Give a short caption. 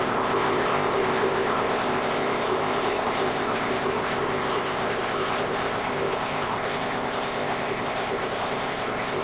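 Haymaking machinery running behind a tractor: a loud, unbroken mechanical clatter of turning, meshing parts with a steady hum under it.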